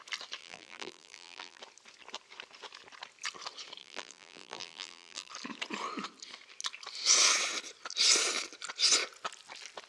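Close-miked eating of bibimbap: chewing and biting, with spoons and chopsticks clicking and scraping against ceramic bowls. A few louder bursts of eating noise come about seven and a half to nine and a half seconds in.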